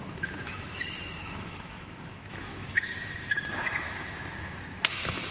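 Badminton rally: rackets striking the shuttlecock in sharp cracks several times, the loudest near the end, with players' shoes squeaking on the court mat in the first two thirds.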